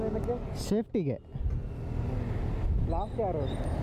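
Low, steady rumble of motor vehicle engines, with people talking over it in short bursts.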